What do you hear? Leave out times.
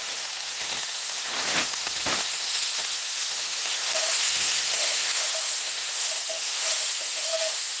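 Food frying in a pan: a steady sizzle with scattered small pops and crackles.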